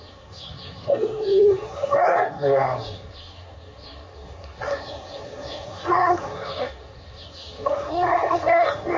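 A dog vocalizing in three drawn-out whining howls, the pitch rising and falling within each like talking, the loudest about two seconds in. It is a frustrated, complaining 'I can't get it' at a skateboard it cannot reach.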